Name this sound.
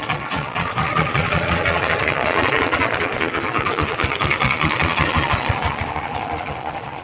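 diesel engine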